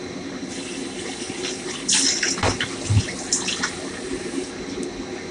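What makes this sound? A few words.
running water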